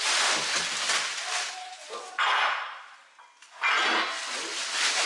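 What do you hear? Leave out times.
Plastic film and bubble wrap rustling and crinkling in three loud bursts as it is pulled off a crib's metal frame, with light clinks of the metal frame being handled.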